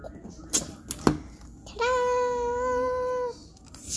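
Rubber balloon squealing as air escapes through its stretched neck: one steady, level-pitched squeal lasting about a second and a half, starting about two seconds in, after a few short clicks.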